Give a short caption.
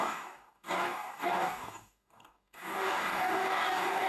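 Braun immersion blender whirring in a plastic beaker, emulsifying eggs, lemon juice and sunflower oil into mayonnaise.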